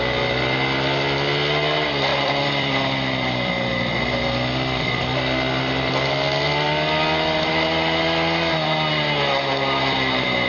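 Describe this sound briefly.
Honda XR/CRF100's single-cylinder four-stroke engine heard close up during a race: it holds steady briefly.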